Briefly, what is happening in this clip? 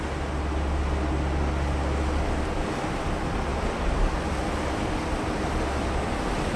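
Steady low hum of a large container ship's machinery.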